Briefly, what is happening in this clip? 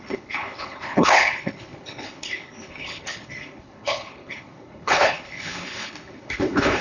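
Clicks and knocks of small plastic cosmetic containers being handled and set down, several separate sharp taps.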